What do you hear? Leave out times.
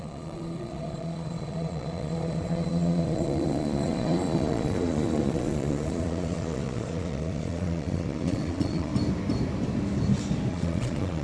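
Stadler FLIRT electric multiple unit passing along the platform. The hum of its running gear and wheels on the rails swells as the cars go by and fades as the train moves off.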